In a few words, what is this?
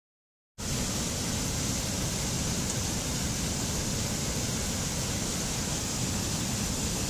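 stream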